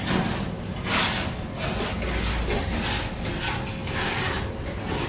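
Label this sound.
scraping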